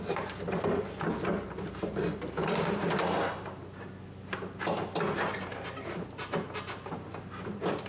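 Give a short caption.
Metal window regulator rail and power window motor knocking, rattling and scraping against the steel door shell as they are worked into place by hand through the door's access hole, in irregular clunks and clicks.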